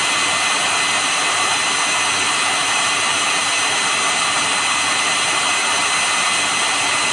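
Handheld hair dryer running steadily, blowing hot air: a loud rush of air with a steady motor whine.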